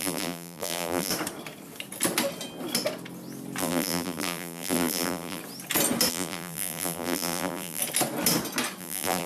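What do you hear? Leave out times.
Motorcycle kick-starter lever being kicked over again and again, each kick a clatter of sharp metal clicks from the kick-start mechanism.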